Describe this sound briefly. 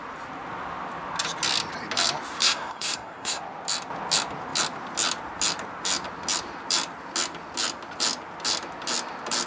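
Ratchet spanner undoing a 10 mm bolt.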